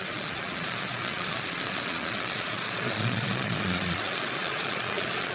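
Floodwater cascading down a flight of stone steps, a steady hiss of rushing, churning water. A low rumble rises under it about two and a half seconds in and fades about a second later.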